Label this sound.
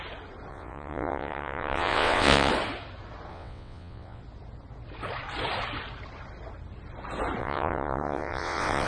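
ocean waves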